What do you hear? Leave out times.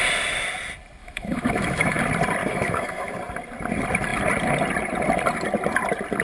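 Scuba regulator breathing heard underwater.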